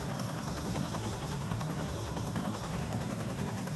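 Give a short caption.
Bell UH-1 'Huey' helicopter running on the ground, its turbine engine and two-blade main rotor going steadily and loud.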